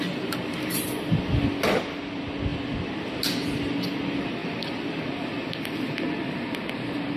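Front grille flap of an Iveco Stralis truck being swung shut: a few soft knocks, then one sharp bang as it closes, followed by a few faint clicks, over a steady low hum.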